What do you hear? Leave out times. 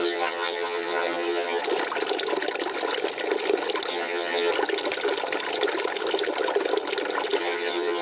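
Garden water fountain running: water pouring steadily from a jug spout and splashing into the milk can and basin below, a constant, unbroken trickle and splash.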